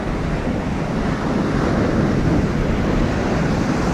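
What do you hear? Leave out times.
Ocean surf breaking and washing up the sand, with wind buffeting the microphone.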